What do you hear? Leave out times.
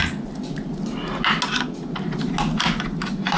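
Irregular light clicks and taps of small metal parts as a titanium dog bone is worked into the titanium spool's drive cup on an RC car.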